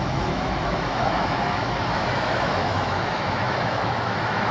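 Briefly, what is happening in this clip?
Steady outdoor city ambience dominated by road traffic noise.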